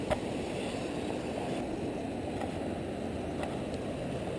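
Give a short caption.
Radio-controlled rock crawler working over rock.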